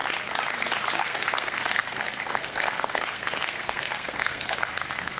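Outdoor crowd applauding, a dense steady clapping that thins out near the end.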